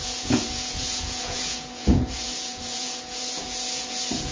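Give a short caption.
Hand sanding a wooden tabletop with a sanding sponge between coats of clear polyurethane finish: steady back-and-forth scrubbing strokes, with a few sharp knocks.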